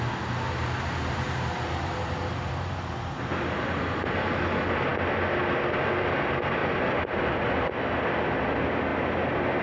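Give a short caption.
JR West KiHa 187 series diesel multiple unit pulling out of the station under power, its diesel engines running with a low hum that strengthens as it accelerates.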